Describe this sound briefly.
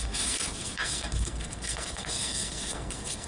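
A printed sheet of paper being folded by hand into an origami model: irregular crisp rustles and crackles as it is handled and pressed into creases, with a few sharper snaps.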